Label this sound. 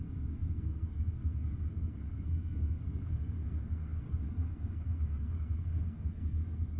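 car engine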